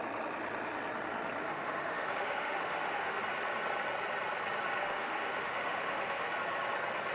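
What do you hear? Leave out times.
A boat motor running steadily, slowly growing louder.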